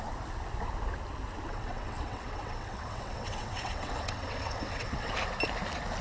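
Shallow creek water running over rocks, with a steady low wind rumble on the microphone. A few short, high chirps sound near the end.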